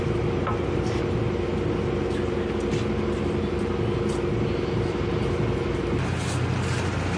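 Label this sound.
engine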